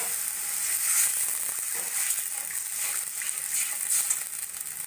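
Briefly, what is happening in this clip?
Water poured into hot oil and fried olives in a kadai, sizzling and hissing, while a metal spatula stirs through the bubbling mixture.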